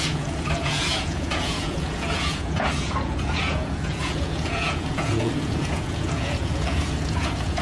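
Sauce yakisoba topped with a fried egg sizzling on a hot iron griddle, with short repeated strokes about two a second and one sharp knock about two and a half seconds in.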